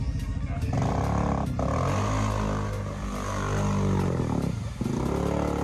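ATV engine revving hard as the four-wheeler churns through a deep mud hole, its pitch rising and falling repeatedly from about a second in.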